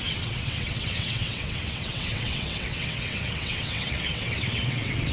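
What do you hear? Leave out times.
Dense, continuous night chorus of many small calling animals, a steady high-pitched shimmering trill that never breaks, with a faint low rumble underneath.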